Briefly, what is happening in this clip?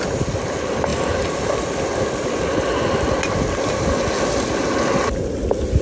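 Metal spoon clinking against an aluminium cooking pot while eggs are stirred into a tomato mixture: two single clinks.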